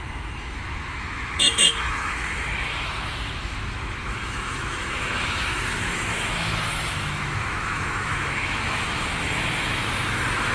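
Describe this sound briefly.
Distant IndiGo ATR 72 turboprop running at takeoff power as it rolls and climbs away, over a steady rumble of road traffic.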